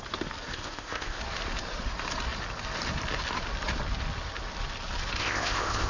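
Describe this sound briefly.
Mountain bike clattering and rattling down a rough, rocky descent, tyres rumbling over stones with many small knocks, and wind buffeting a chest-mounted action-camera microphone.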